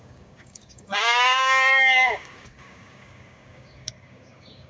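A young fat-tailed (dumba) sheep bleats once, about a second in, in a single drawn-out call lasting just over a second. A short sharp click follows a couple of seconds later.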